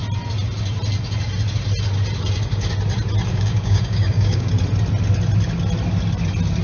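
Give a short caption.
Classic cars rolling slowly past with a low engine rumble.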